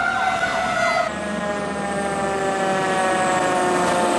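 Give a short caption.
Emergency vehicle sirens on responding fire engines and a police vehicle: a wail that rises quickly and falls slowly, repeated several times, with a brief fast warbling passage and a burst of quick chirps.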